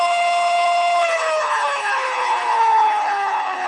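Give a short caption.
Mini Model 5T siren, a small motor-driven rotor siren, running on a power inverter.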